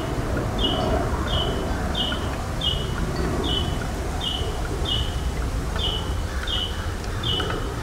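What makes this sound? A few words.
bird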